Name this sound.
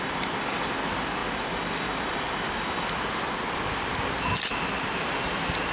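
tram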